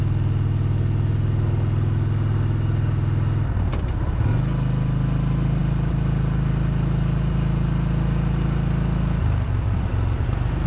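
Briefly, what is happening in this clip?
Motorcycle engine running steadily under way on the road, heard from the rider's seat, its note dipping and picking up again a few times with changes of throttle.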